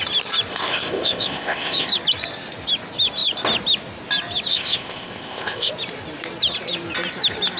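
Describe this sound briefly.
Chickens pecking grain from an aluminium colander, their beaks ticking rapidly against the metal, with occasional clucks.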